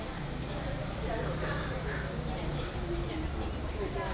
Jianguo Rd., Yingge Dist. - Walking through the traditional market
Walking through the traditional market
Binaural recordings
Sony PCM D50 + Soundman OKM II
New Taipei City, Taiwan, 20 June, 07:25